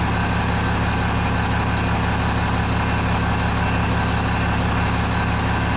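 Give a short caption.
Steady diesel engine drone with a faint high tone riding over it, from the locomotive of an MBTA commuter train coming toward the crossing.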